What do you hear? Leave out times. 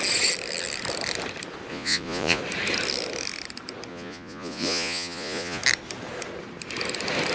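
Spinning reel ticking and clicking as it is wound in to play a hooked zander, with stretches of rapid ticks.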